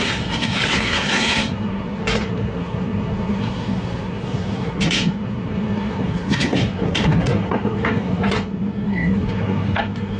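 Kitchen handling noises: a rustle of packaging in the first second or two, then scattered clicks and knocks as food and dishes are picked up and set down on the counter. A low steady hum comes in after about seven seconds.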